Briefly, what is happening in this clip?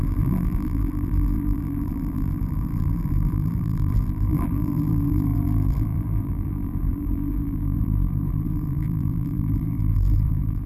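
1997 Ford Mustang Cobra's 4.6-litre DOHC V8 and road rumble heard from inside the cabin while driving.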